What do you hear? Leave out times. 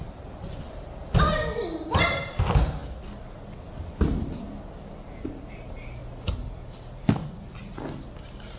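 Children jumping and landing barefoot on foam plyo boxes and gym mats.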